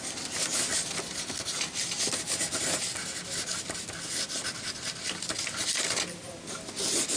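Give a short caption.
Handwriting on paper.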